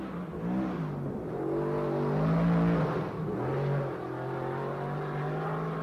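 Race car engine revving: a few quick throttle blips, then a longer climb in pitch that drops off about three and a half seconds in, after which it holds a steady pitch.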